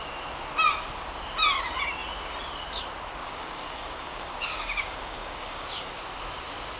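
Birds calling faintly over a steady outdoor hiss: two short pitched calls about one and one and a half seconds in, then a few fainter chirps spaced through the rest.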